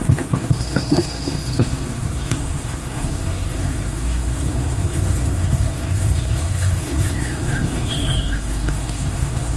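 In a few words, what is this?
dough kneading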